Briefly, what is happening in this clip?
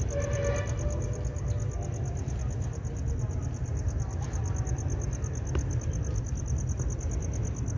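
A steady, high-pitched insect chorus pulsing rapidly and evenly, over a constant low rumble.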